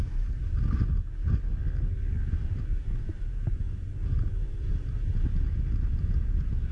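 KTM adventure motorcycle's V-twin engine idling, a loud steady low rumble.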